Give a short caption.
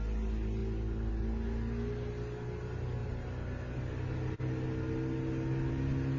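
Outboard motor running hard as the boat speeds over choppy water, with the rush of wind and water.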